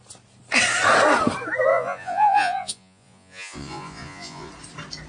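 A sudden loud burst of noise, then a person's high, wavering laughter for about a second. After that only a faint steady low hum remains.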